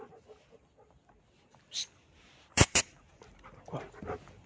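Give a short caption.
German Shepherd dog panting close by.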